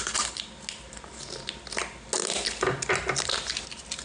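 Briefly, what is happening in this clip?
Clear slime being pulled from its cup and squeezed in the hand, making sticky crackling and popping clicks in irregular clusters.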